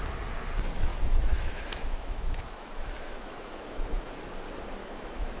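Lake Superior waves breaking on a sandy beach, with wind buffeting the microphone in gusts that come and go.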